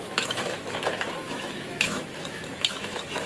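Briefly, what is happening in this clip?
Metal spoon stirring and tossing crisp fried macaroni in a stainless steel pot: repeated clinks and scrapes of spoon on pot and the dry rattle of the crunchy pieces.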